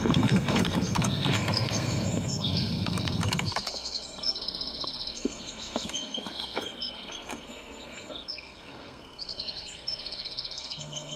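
Outdoor ambience with short, high chirping trills repeating throughout. Rustling and clicking for the first four seconds or so, then a sudden drop to a quieter background.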